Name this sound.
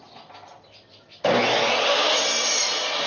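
miter saw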